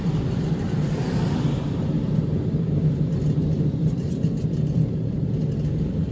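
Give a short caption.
Engine and road noise heard inside a moving car.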